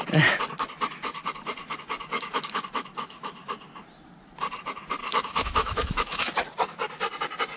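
Golden retriever panting hard and fast, about five breaths a second, after a steep climb, with a short break in the panting a little past halfway.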